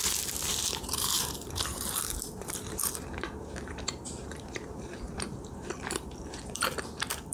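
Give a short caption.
A bite into baked puff pastry.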